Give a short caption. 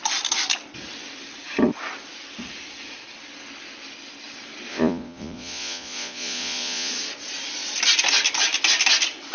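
Cloth wiping a cupboard shelf: bursts of rubbing and scrubbing with scattered knocks.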